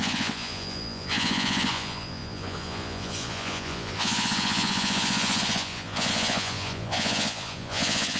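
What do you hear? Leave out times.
Airsoft rifles firing on full auto.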